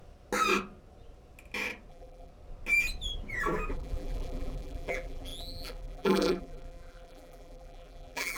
Nowieczek, Nowieczek, Polska - gutter
a branch scratching a metal sheet gutter on the roof. gentle hum of a water pump in the background. power saw operating. kids playing in a homestead across the street. (roland r-07)